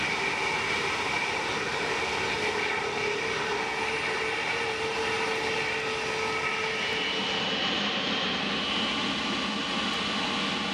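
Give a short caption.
Jet cargo aircraft engines: an Antonov An-124's four turbofans whining steadily on final approach.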